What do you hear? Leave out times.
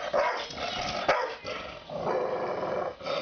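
Pit bull barking loudly in repeated bursts, some short and some drawn out, as alarm barking at an apparent intruder at the window.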